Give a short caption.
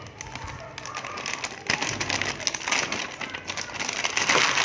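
Plastic courier mailer bag crinkling and rustling as hands pull it open.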